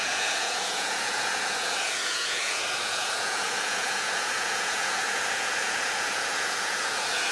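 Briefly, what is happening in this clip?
A Hot Tools Turbo Ceramic hair dryer runs on high heat, blowing steadily onto a canvas to melt crayon wax.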